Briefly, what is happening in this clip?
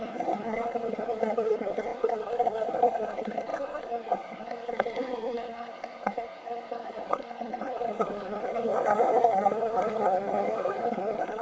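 Underwater scuba breathing: the regulator's gurgling exhaust bubbles and rhythmic breaths.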